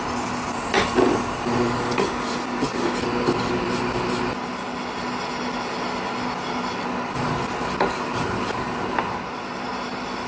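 Sesame seeds rustling and sliding over a dry nonstick frying pan as they are stirred while toasting. Four sharp clicks stand out, two in the first couple of seconds and two near the end.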